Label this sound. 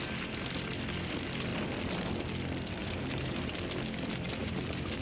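siren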